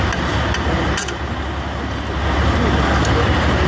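Light taps on a screwdriver driving the spring lock clip out of a Kenworth truck mirror housing, about two a second: three taps, a pause of about two seconds, then two more. A steady low hum runs underneath.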